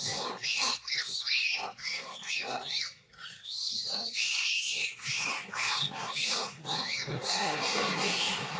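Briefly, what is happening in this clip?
A troop of rhesus macaques calling loudly, with many short, overlapping high squeals and shrieks and some harsher grunting calls.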